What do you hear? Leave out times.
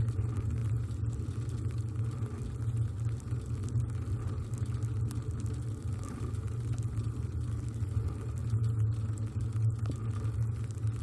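Steady low wind rumble on the microphone of a camera carried on a moving bicycle.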